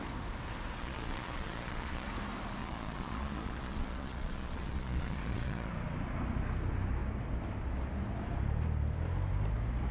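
Street traffic noise: a steady rumble of road vehicles, growing louder near the end.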